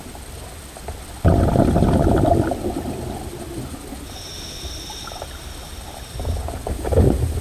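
Scuba diver's breathing heard underwater: a gush of exhaled regulator bubbles about one and a half seconds in that lasts about a second, and a thin high hiss of the regulator on the inhale around the middle and again near the end. A few sharp knocks and bubbly bursts come near the end.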